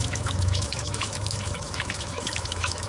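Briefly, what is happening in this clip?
Water from a street drinking fountain splashing and dripping as a Great Dane laps at the stream, a steady patter of small drips and splashes.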